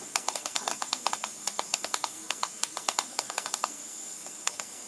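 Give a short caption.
Typing on a computer keyboard.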